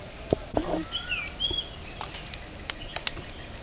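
Sharp clicks and knocks of tongs and lemongrass-skewered fish being set on a wire grill over charcoal, with a short clatter just under a second in. A bird calls a few short gliding whistled notes about a second in.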